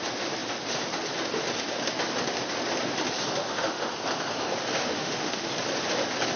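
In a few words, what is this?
rain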